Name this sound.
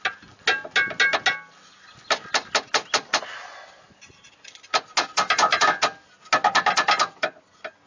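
ratchet wrench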